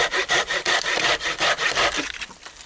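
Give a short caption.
Folding hand saw cutting through a dead poplar branch.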